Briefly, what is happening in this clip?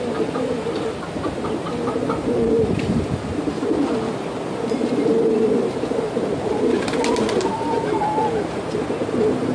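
Domestic pigeons cooing steadily, a continuous low murmur from several birds at once, with a few sharp clicks in between.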